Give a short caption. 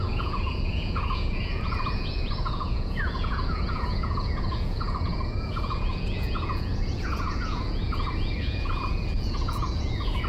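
Outdoor chorus of birds chirping and calling over a continuous high insect drone.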